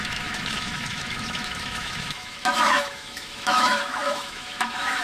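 Oil sizzling in a large aluminium pot as a lump of ghee melts in it, with a metal ladle stirring and scraping the pot in a few louder strokes from about two and a half seconds in.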